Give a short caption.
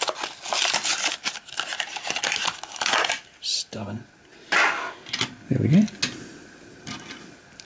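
Irregular bursts of rustling, crinkling and hard plastic clicking as a diecast Matchbox toy truck is forced out of its packaging by hand.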